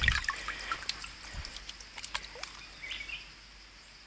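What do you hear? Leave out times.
Shallow stream water sloshing and splashing in irregular bursts as someone wades through it, with quiet gaps between.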